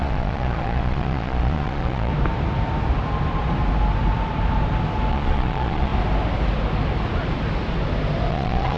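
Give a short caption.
A steady rushing noise.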